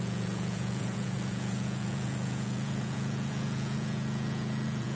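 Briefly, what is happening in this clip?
Jet ski engine running steadily at towing speed with water spray rushing.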